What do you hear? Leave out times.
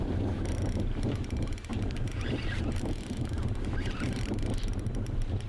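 Wind rumbling on the microphone, a steady low noise, with faint, indistinct voices in the background.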